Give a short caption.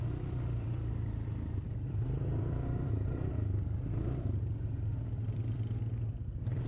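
Honda Recon 250 ATV's air-cooled single-cylinder four-stroke engine running under way, its pitch rising and falling with the throttle, with the body and rack rattling over the rough trail.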